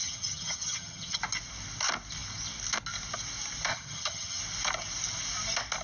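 Cleavers chopping goat meat on wooden chopping blocks: irregular sharp knocks, roughly one or two a second, the loudest a little after one and a half seconds in, over a steady high hiss.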